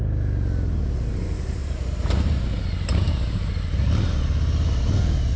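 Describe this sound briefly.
Harley-Davidson Ultra Limited's V-twin engine running at low revs as the touring motorcycle rides slowly by close at hand.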